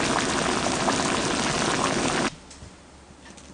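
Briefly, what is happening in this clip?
Water at a rolling boil in a saucepan with tenderstem broccoli blanching in it.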